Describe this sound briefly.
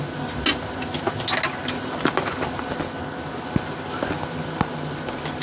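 Scattered small metallic clicks and taps of hands and tools working screws and parts on a Dell PowerEdge R710 server's steel chassis.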